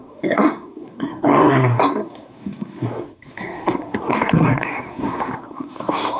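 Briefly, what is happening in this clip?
Close handling noise of a phone and a comic book being moved about: irregular knocks, clicks and rustles.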